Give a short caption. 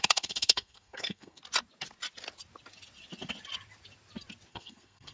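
Metal Lambretta engine parts being handled: scattered clinks and taps.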